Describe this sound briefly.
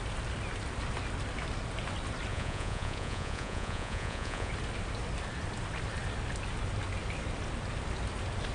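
Steady rain falling, drops pattering and splashing into puddles on concrete as a dense run of small ticks over an even hiss, with a steady low rumble underneath.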